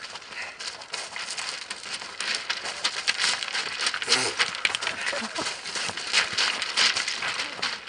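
Runners' feet landing and skidding on loose slate scree, a dense irregular crunching and clattering of stones that builds after about a second and is loudest from about three seconds in as runners reach the heap.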